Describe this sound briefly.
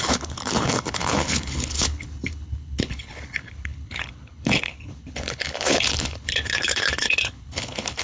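Hands opening a Funko Soda can and its sealed plastic figure bag.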